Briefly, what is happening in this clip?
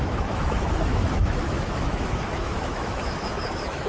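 Steady rain falling.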